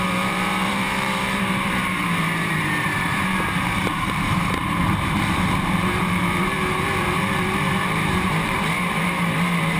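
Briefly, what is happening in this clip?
Late model race car's V8 engine running hard under racing load, heard onboard over heavy wind and tyre noise. Its pitch dips and climbs again several times as the car lifts for the turns and accelerates down the straights.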